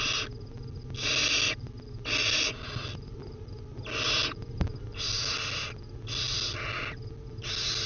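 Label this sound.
barn owl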